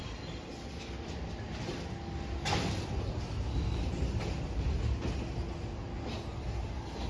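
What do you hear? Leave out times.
New York City subway train running on the rails with a heavy low rumble.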